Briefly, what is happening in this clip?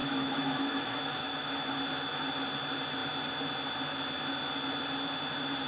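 A few sharp clicks.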